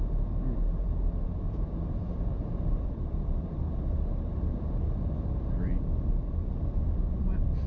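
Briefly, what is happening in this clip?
Car driving slowly along a quiet road: a steady low rumble of engine and tyre noise, with a few faint brief sounds over it.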